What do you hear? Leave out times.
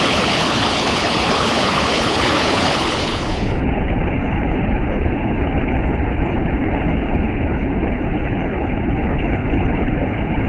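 Steady rushing of a cascading mountain stream and its small waterfalls pouring over rocks.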